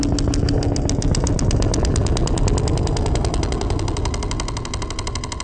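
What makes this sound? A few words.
clicking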